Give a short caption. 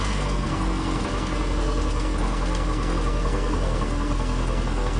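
VW Golf 8-valve four-cylinder engine idling steadily, with a light, even ticking over the engine note. The ticking is the lifter noise that replacing the oil pump did not cure.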